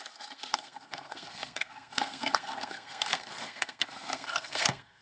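Cardboard flashlight box being opened by hand: the end flap is pried up and the contents slid out, with irregular scraping, rustling and small clicks of cardboard and plastic. There is one sharper tap near the end.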